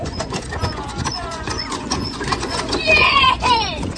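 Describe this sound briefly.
Children's and adults' voices chattering and calling out over outdoor background noise.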